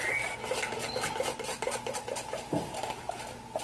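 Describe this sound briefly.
A stirring stick clicking and scraping against a small cup of acrylic paint.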